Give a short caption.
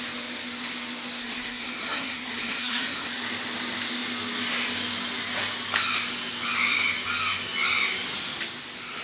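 Repeated short, pitched animal calls, coming singly, in pairs and in small clusters, over a steady low hum.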